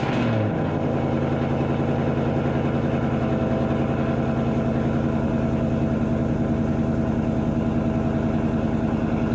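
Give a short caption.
Ford Mustang GT's 5.0-litre V8 on a cold start.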